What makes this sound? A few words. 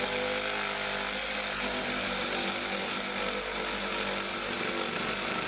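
jigsaw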